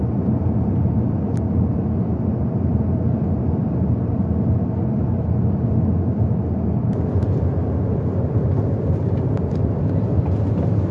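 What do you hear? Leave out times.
Steady low drone of an airliner in flight, heard from inside its crew rest compartment: engine and airflow noise, with a few faint clicks.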